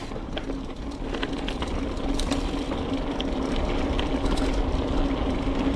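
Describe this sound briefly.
Bicycle in motion: a steady tyre hum with rattling and clicking from the bike, over a heavy low rumble of wind on the microphone.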